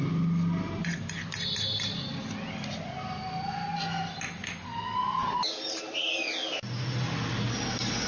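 Metal spoon scraping soft ghee out of a plastic bowl and stirring it in a pan, with a run of light clicks about one to two seconds in, over a low steady hum. Faint chirps sound in the background around the middle.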